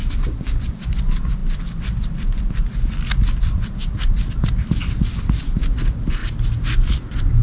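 Flux brush scrubbing flux paste onto a brass pipe adapter, a faint, quick run of short scratchy bristle strokes, several a second, as the fitting is prepared for a sweat solder joint.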